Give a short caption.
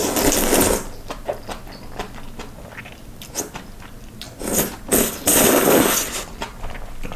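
Close-miked chewing of spicy braised kimchi, pork belly and rice: wet mouth smacks and soft crunches in a steady run.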